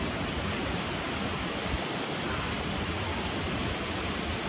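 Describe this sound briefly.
Steady rushing wind noise.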